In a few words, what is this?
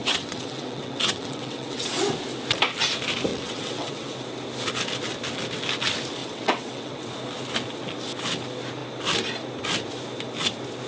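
knife cutting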